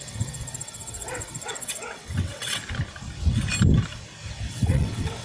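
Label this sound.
wooden sticks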